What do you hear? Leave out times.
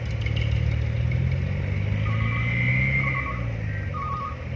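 Diesel dump truck engine running.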